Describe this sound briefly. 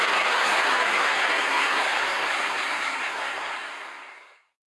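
Audience applauding.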